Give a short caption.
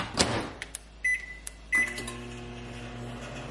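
Samsung over-the-range microwave oven.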